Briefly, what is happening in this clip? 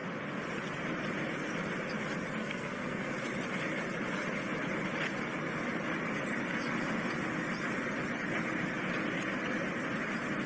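Engines of the car ferry Sumoto running as the ship moves close past the quay: a steady low drone.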